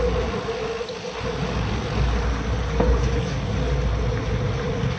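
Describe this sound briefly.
Wind buffeting the microphone of a camera mounted on a moving bicycle, with tyre noise from the wet road and a steady hum underneath.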